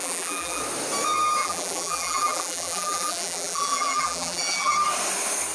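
Steady road-traffic noise as a tanker truck and a motorcycle pass, with a string of short, high beeping tones at a few slightly different pitches sounding over it.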